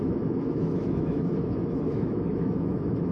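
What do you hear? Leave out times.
Steady cabin noise of an Airbus airliner in cruise, engine and airflow noise heard from a window seat, a low even rumble with no changes.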